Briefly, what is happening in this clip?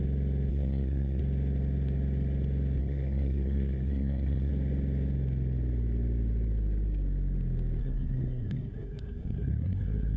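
John Deere Gator 855D's three-cylinder diesel engine running as the vehicle drives, heard close to the front-left wheel.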